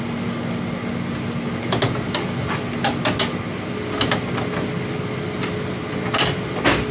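Scattered small plastic clicks and taps as the scanning bar of a Xerox WorkCentre 3335/3345 scanner is handled and seated in its carriage during reassembly, the sharpest clicks about six seconds in. A faint steady hum runs underneath.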